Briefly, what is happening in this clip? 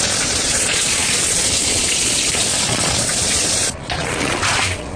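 A steady stream of water pouring and splashing onto a soapy, soaked shag rug, rinsing the foam out of the pile.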